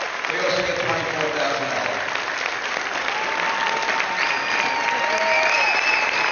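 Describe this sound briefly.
A large audience applauding and cheering, with scattered shouts and whoops over steady clapping.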